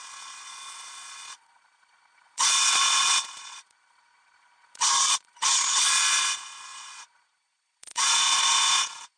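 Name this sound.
serger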